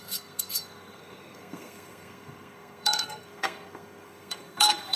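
Small metal parts of a Peerless 820 transaxle's shift linkage clinking as they are handled: a few sharp clinks near the start, more about three seconds in, and the loudest group near the end, each with a brief metallic ring.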